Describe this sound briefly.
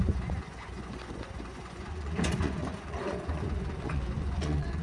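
Heavy construction machinery's diesel engine running steadily, with several sharp knocks on top.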